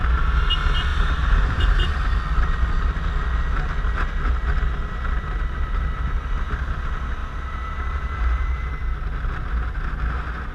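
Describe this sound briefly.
Suzuki Burgman 650 maxi-scooter riding, with its engine and drive whine under heavy wind rush on the onboard camera.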